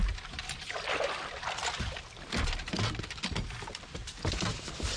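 Irregular dull thuds and knocks on a bass boat's deck, several in a row, the loudest about two and a half to three seconds in.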